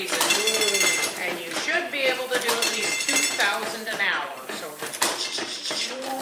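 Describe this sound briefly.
Foot-treadle platen printing press running.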